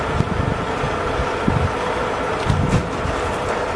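Wind buffeting the microphone over a steady background hum, with a couple of faint clicks.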